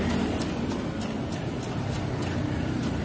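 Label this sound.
sugarcane cutter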